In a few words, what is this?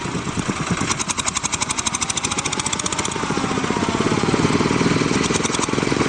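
walking tractor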